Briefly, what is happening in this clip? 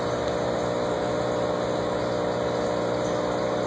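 Aquarium pump running: a steady, even hum of several tones over a soft watery haze.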